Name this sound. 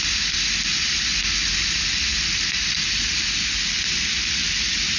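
noise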